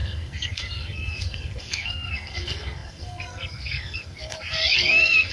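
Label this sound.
bird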